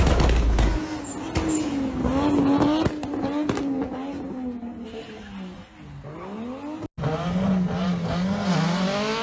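Car engines revving hard, their pitch sweeping up and down again and again. The sound cuts out briefly about three-quarters of the way in, then the revving picks up again.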